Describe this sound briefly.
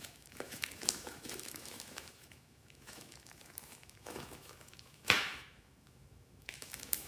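Hands squeezing, stretching and kneading a soft, foamy slime, giving irregular wet crackles and sharp little clicks.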